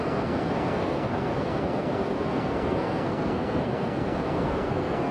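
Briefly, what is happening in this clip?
Pacific Ocean surf breaking on the beach: a steady, unbroken rush of waves at an even level, with no single wave standing out.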